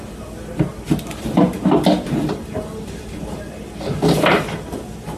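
Knocks and clunks of hands and a tool working at a wall cabinet and the over-the-range microwave being mounted beneath it. There is a quick cluster of three knocks about one and a half to two seconds in, and a louder clunk with a brief scrape near four and a half seconds.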